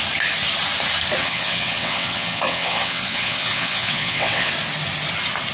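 Raw mutton sizzling in hot oil with fried onions in a non-stick kadai, a steady hiss, while a spatula stirs it and knocks against the pan a few times.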